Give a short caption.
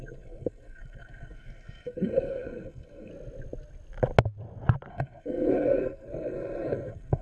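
Underwater sound of a scuba diver's breathing.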